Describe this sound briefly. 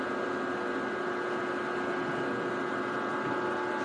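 Milling machine running, its spindle turning a countersink that chamfers and deburrs the edge of a tapped hole in a steel part: a steady motor and gear whine with a few sharp ticks of the cut.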